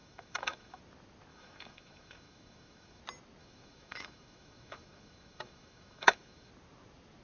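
Footsteps and legs brushing through tall dry grass: a series of separate short crunches and clicks, the sharpest about six seconds in.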